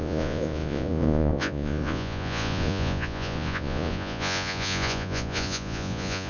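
Rain on the roof of an SUV, heard from inside the cabin, with wind buffeting the car as a steady low rumble. A fork stirring couscous in a glass bowl gives a few sharp clicks and scrapes, busiest about two-thirds of the way through.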